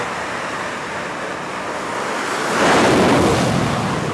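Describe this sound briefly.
F/A-18 Super Hornet jet engines at full power on a carrier's steam catapult, heard as a rushing noise.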